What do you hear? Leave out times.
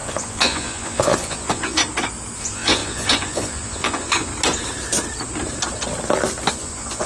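Irregular clicks and light metallic knocks as a jack raises the rear of a Scag walk-behind mower higher, tilting it to drain the last of the engine oil.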